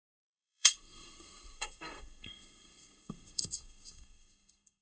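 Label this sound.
handling noise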